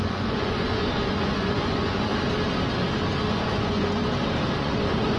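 Ice resurfacer driving slowly across the rink, a steady, even mechanical hum.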